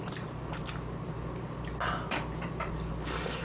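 Chewing and wet mouth sounds of someone eating dumplings close to the microphone, with a few soft smacks and clicks.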